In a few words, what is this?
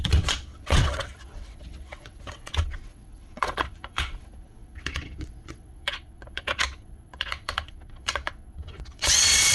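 power tool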